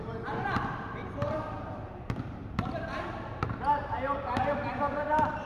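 A basketball bouncing on a hardwood gym floor as it is dribbled, in sharp irregular thuds, under the voices of players talking and calling out.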